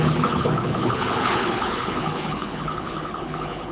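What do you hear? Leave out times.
Chinese metal percussion, a large gong with cymbals, ringing in one long sustained swell.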